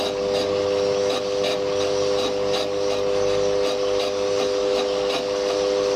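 Metal lathe running a fly cutter across the face of a cylinder casting, with a steady whine. The cutter strikes the work once per turn, about three times a second.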